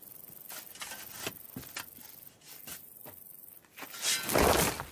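Shovels and picks striking and scraping gravelly dirt in a string of short strikes. About four seconds in comes a loud rush of a shovelful of dirt and gravel being thrown and spilling down.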